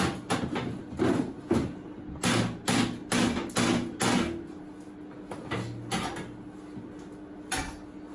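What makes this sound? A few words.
MIG welder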